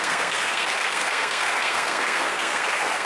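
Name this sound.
audience applause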